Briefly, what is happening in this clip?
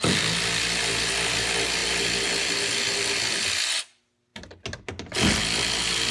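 Harbor Freight Earthquake XT 12-volt cordless 3/8-inch ratchet whirring as it spins out the underbody panel's bolts.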